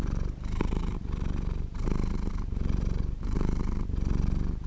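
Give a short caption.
Domestic cat purring steadily, a low rumble that pulses in an even rhythm with each in and out breath.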